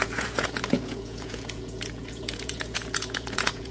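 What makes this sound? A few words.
plastic packaging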